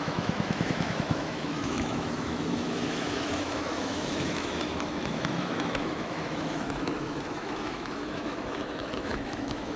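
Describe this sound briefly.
An N-gauge model train running along the track, heard from the camera car riding on it: a steady small-motor hum under a continuous rattle of wheels clicking over rail joints and turnouts.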